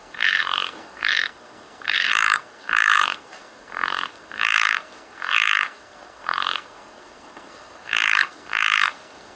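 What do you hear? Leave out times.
Frogs croaking.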